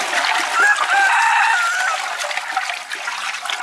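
A rooster crows once, starting about a second in, over the continuous swish of water being stirred in a large metal pot.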